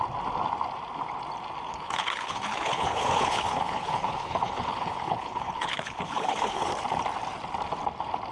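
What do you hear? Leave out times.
Plastic kayak hull pushing through thin, broken lake ice: a continuous crackling and clinking of ice shards breaking and scraping along the hull, with water sloshing.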